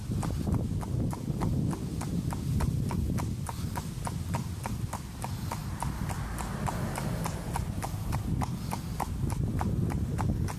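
A horse walking at a steady pace on a paved path, its hooves clip-clopping evenly at about three hoofbeats a second.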